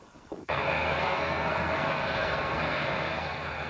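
Crawler bulldozer's diesel engine running steadily as it pushes earth, cutting in abruptly just under a second in.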